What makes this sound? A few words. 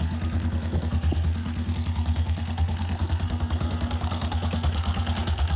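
motorbike engine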